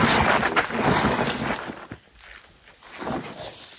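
Scuffing and scraping on sandy dirt for about two seconds: a bouldering crash pad being slid along the ground, with footsteps close by. It then goes quieter, with a brief low voice sound a little past three seconds.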